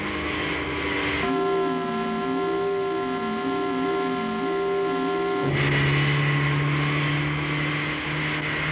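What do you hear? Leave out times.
Engines of the chase vehicles running steadily at speed, with stretches of tyre squeal. The pitch of the engine drone changes at each cut between vehicles.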